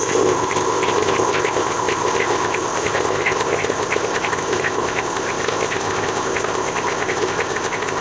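KitchenAid stand mixer running steadily, its beater turning through a thick margarine-and-sugar cream in the steel bowl: an even motor hum with many faint ticks throughout.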